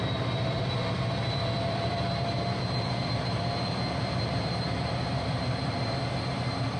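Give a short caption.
Freight diesel locomotives running as they move slowly away along the track, their engines making a steady low rumble.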